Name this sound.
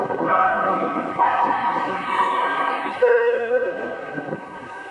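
public address chime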